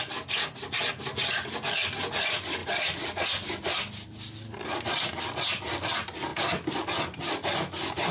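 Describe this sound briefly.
Steel cutting pin of a wooden marking gauge scraping along the edge of a sunmica laminate sheet, scoring it to cut off a strip.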